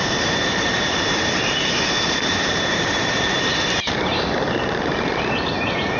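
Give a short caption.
Forest ambience: a steady insect drone with a constant high tone over a broad hiss.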